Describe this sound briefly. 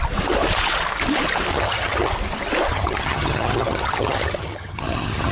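Lake water lapping and splashing at the shoreline, a steady wash broken by many small irregular splashes.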